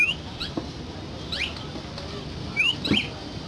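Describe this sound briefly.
Common myna whistling.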